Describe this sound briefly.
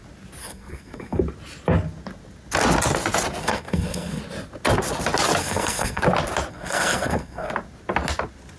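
Handling noise. A couple of knocks as the plastic remote is set down.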